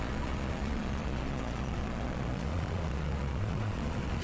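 Heavy diesel trucks driving past at close range: steady road and tyre noise, with a truck engine's low hum growing louder from about halfway through as it draws near. A brief click near the end.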